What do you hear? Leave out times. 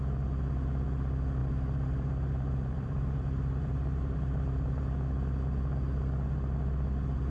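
Beechcraft Musketeer's piston engine and propeller droning steadily in the cockpit on final approach.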